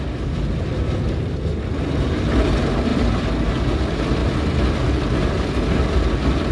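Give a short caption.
Spinning cloth brushes and water spray of a PDQ Tandem SurfLine automatic car wash scrubbing the car, heard from inside the cabin as a steady, deep wash of noise.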